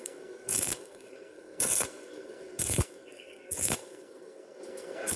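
Stick (arc) welding on thin galvanized steel tube, the arc struck in short crackling bursts about once a second, six in all. The arc is pulsed on and off this way to keep from burning through the thin metal.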